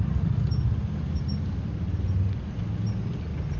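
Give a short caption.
City street traffic heard from a moving bicycle.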